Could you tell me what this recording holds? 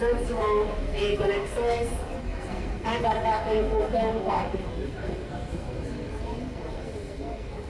airport ambient sound
ambient sound at São Paulo airport, Brazil
airport, call, flight, sound